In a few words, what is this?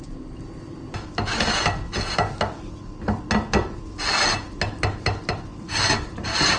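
utensil scraping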